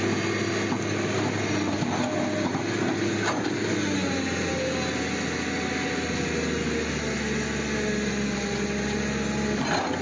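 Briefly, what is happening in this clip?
Tata Hitachi hydraulic excavator's diesel engine running under load as the bucket digs into soil and stones, its note shifting in pitch as the boom and bucket work.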